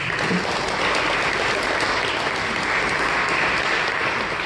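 An audience applauding. The clapping starts abruptly, holds steady, and dies away over the last second or so.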